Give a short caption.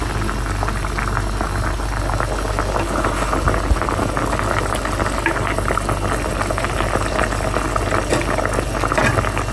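Stew bubbling steadily in an earthenware güveç pot under a baking-paper cover, a dense fine crackle of simmering: the dish is still cooking and not yet done.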